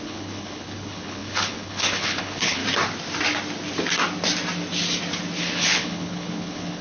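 A cat's claws and fur scratching and rustling against a cat tree: a quick run of about a dozen short scratchy scuffs, starting about one and a half seconds in and stopping near six seconds.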